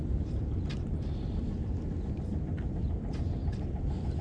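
Steady low rumble of wind on the microphone, with a few faint, irregular clicks.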